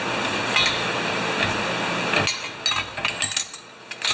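Snowblower recoil starter assembly being handled and clamped in a steel bench vise: a ratcheting mechanical rattle, then a series of separate clicks and knocks.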